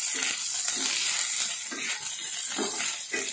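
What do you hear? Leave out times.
Chopped garlic sizzling in cooking oil in a stainless steel frying pan, stirred with a wooden spatula that scrapes and taps against the pan many times.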